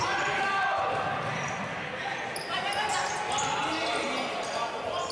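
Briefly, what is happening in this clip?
Indoor futsal play in a reverberant sports hall: players' and spectators' shouts and calls, with a few sharp knocks of the ball being kicked and bouncing on the wooden court.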